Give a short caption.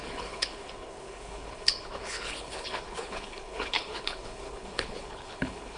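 A person eating close to the microphone: chewing and biting into food, with borscht taken from a wooden spoon and scattered short clicks and knocks throughout.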